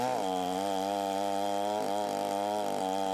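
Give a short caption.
Large Stihl two-stroke chainsaw ripping lengthwise through an oak log.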